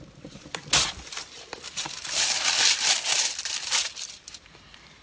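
Crinkling and handling noise, with a few light knocks about half a second in, as the small painted canvas is lifted off the foil-covered spinner in plastic-gloved hands. The crackly crinkling is loudest in the middle and dies away near the end.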